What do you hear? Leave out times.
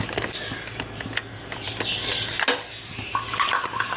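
A metal spoon clinking and scraping against a small jar of ghee as the ghee is scooped out into a pan, in scattered short taps.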